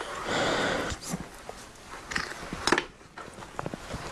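Cloth rustling and handling noise as a grey cloth is pulled from inside a hard-shell motorcycle helmet, with scattered light clicks and knocks, the loudest about three seconds in.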